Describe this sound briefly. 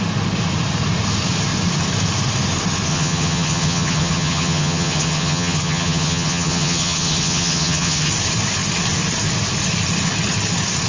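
Sizzling of oil in a frying pan over a steady low hum.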